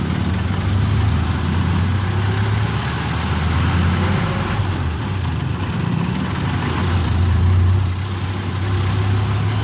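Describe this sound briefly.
Passenger jeepney's diesel engine running, heard from inside the cabin as it moves slowly through town traffic. It is a low rumble that swells and eases several times with the throttle.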